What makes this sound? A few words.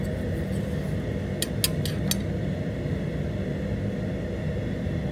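squaring shear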